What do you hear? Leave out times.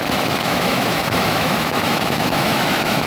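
Rushing water under a steady patter of many small drops.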